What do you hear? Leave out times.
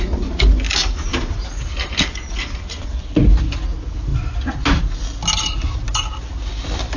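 Handling noise as young rabbits are stroked and picked up in a hay-bedded hutch: scattered clicks, taps and rustles, with a few sharper knocks, over a low steady rumble.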